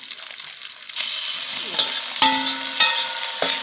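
Porcini mushrooms tipped into a hot kazan of frying meat start to sizzle about a second in, a steady hiss. A metal slotted spoon clinks sharply three times with a short ring as it scrapes them out of the enamel bowl.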